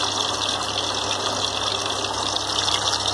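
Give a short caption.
Masala-coated fish steaks shallow-frying in hot oil in a pan, a steady, even sizzle.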